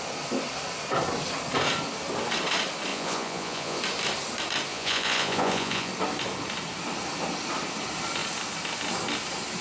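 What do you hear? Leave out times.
Small steam train running along the line, heard from aboard: a steady steam hiss under an uneven run of knocks and rattles from the train on the track.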